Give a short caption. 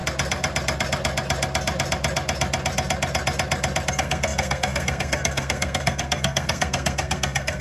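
Diesel engine of a John Deere 60G compact excavator running.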